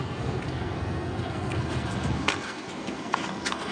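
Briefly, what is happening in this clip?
Steady low rumble of a car idling, heard from inside the cabin.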